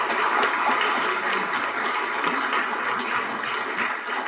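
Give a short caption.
Audience applauding: many hands clapping together, starting suddenly and going on steadily.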